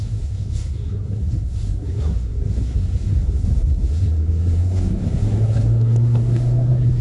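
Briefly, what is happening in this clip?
A car driving, with steady low engine and road rumble.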